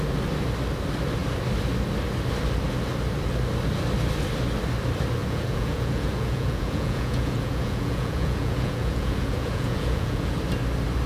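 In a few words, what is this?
rumble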